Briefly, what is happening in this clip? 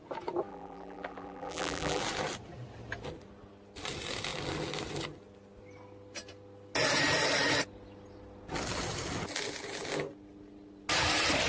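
Arc (stick) welding.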